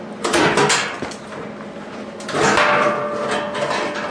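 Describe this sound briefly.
A checker-plate metal box being set down and shifted on a steel frame: irregular metal clanks and knocks, some ringing briefly.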